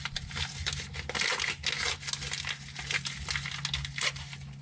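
Irregular crinkling and rustling with scattered light clicks as parts and packaging are handled, over a steady low hum.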